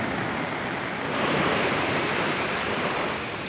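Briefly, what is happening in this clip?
Storm surf breaking and rushing up a beach, with strong wind buffeting the microphone.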